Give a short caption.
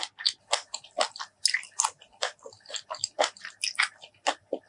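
Crunching bites and chewing of crisp, unripe green mango slices.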